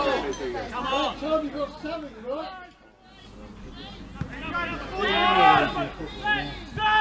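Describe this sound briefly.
Footballers and onlookers shouting and talking on the pitch, unclear and off-microphone.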